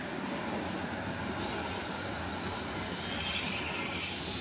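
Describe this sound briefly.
Duewag M8S tram rolling along the track.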